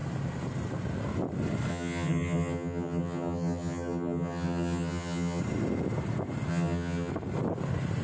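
Wind buffeting the microphone: a steady, rumbling rush without a break.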